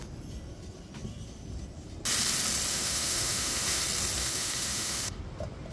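Steak sizzling in a hot pan, a loud steady hiss that starts abruptly about two seconds in and cuts off about three seconds later, over a low steady rumble.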